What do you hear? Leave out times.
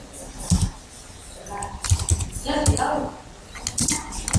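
Keystrokes on a computer keyboard: irregular typing, single clicks and short runs with pauses between them.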